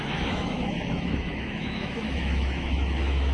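Outdoor crowd noise from a gathering of protesters: a steady mix of many people, with a heavy low rumble that grows louder about two seconds in.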